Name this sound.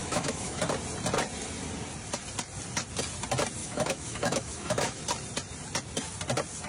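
wok and ladle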